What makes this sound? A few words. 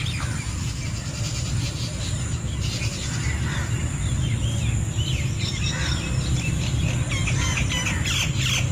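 bird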